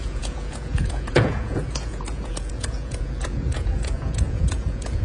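Golden snub-nosed monkey chewing and crunching food: a run of crisp, irregular clicks, with one louder crunch about a second in, over a steady low rumble.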